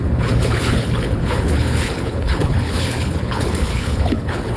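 Wind buffeting the microphone: a steady low rumble under a hiss of outdoor noise.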